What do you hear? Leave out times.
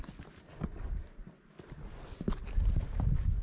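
Footsteps and scrambling on bare rock and grit, with scattered scuffs and clicks of shoes and hands against the stone as someone climbs.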